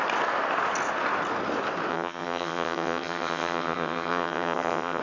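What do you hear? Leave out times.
Ice skate blades carving and scraping across the rink in a continuous rush, with scattered sharp clacks of hockey sticks and puck.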